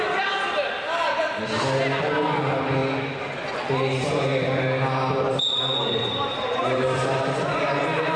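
Overlapping voices calling out in a large hall. A little past halfway, a referee's whistle sounds one steady, shrill blast lasting just over a second.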